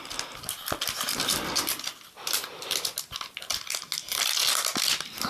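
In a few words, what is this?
plastic wrap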